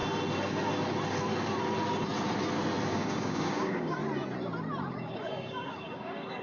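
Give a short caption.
Dense, loud outdoor din of traffic and distant voices.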